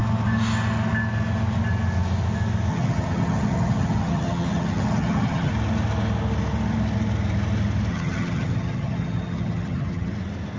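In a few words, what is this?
freight train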